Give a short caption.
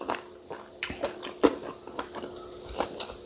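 Close-miked wet chewing and lip-smacking of a person eating sticky rice dipped in a chicken wing and liver stir-fry sauce by hand, with many sharp, irregular mouth clicks.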